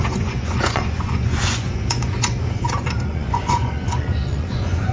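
Scattered light metallic clicks and taps of engine parts being handled: a cylinder barrel and aluminium base gasket being fitted to the crankcase of a two-stroke Yamaha F1ZR engine. A low steady hum runs underneath.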